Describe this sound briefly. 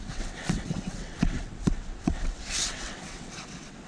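Axe chopping at meat bait in the snow.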